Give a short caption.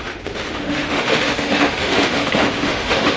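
Tissue paper and gift-wrapping paper rustling and crinkling continuously as a gift box is packed and wrapped by hand, with many small sharp crackles.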